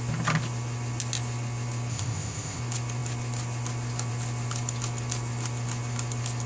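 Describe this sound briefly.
Scattered small metallic clicks and taps of a screwdriver and small screws being driven into a carburetor float bowl, over a steady low hum.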